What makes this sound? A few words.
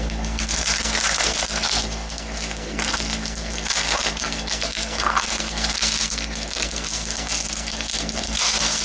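plastic wrapping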